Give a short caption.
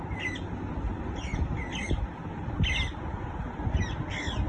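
Parrot squawking and chirping in many short, sharp calls.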